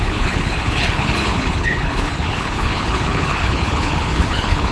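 Heavy Tata truck's diesel engine running as the truck creeps slowly past close by in stop-and-go traffic, a steady low rumble.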